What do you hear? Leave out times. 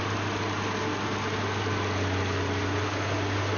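Kubota DC70 Plus crawler combine harvester running steadily under load as it cuts and threshes lodged rice: a constant engine drone under the even hiss of the threshing machinery.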